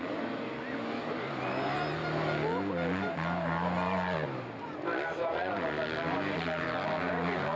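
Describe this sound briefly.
Enduro motorcycle engines revving hard, their pitch rising and falling continually with the throttle.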